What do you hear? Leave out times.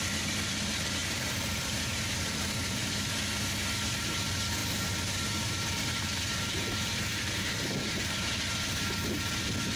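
Union Pacific diesel-electric locomotives at the rear of a coal train running under power as they pass and pull away, a steady heavy engine drone.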